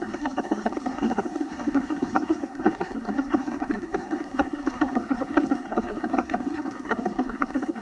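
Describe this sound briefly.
Mountain bike rolling over a dirt forest trail strewn with fallen leaves: a steady rattling rumble of tyres and frame as heard by a camera riding along.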